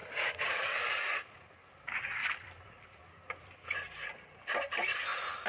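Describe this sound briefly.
A machete blade scraping and clinking against a steel cooking pot as pork is stirred.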